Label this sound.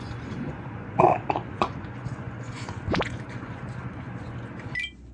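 dog burp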